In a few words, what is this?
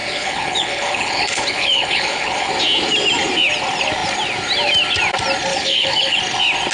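birds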